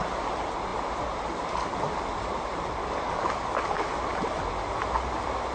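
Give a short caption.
Shallow river water rushing steadily over a gravel riffle.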